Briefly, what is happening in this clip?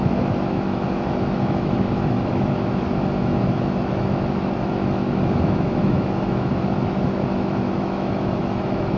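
BMW G 310 R's single-cylinder engine through its stock Euro 5 exhaust, heard from the rider's seat. The engine note falls as the throttle eases off.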